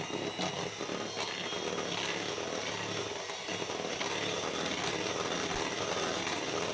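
Electric hand mixer running steadily, its beaters whisking thick semolina cake batter in a bowl.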